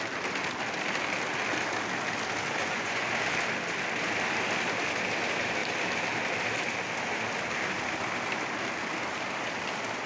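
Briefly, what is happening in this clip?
Heavy rain falling on a flat concrete rooftop, with drops splashing into puddled water in a steady hiss.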